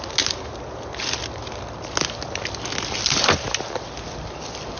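Footsteps through forest litter with sharp cracks of sticks and twigs snapping: one about half a second in, another about two seconds in, and the loudest, a quick cluster of snaps, a little past three seconds.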